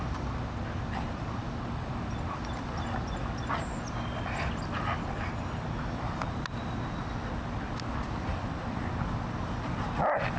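An Airedale Terrier and a yellow Labrador play-fighting: quiet scuffling and small noises over a steady low rumble, then one short, loud bark near the end.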